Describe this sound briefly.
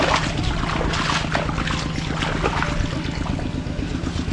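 A motor running steadily with a constant low hum, under an irregular noisy rustle.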